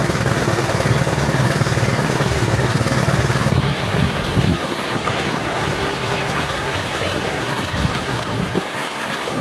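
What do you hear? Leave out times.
Small engine-driven water pump running steadily, pumping water out of a fish pond.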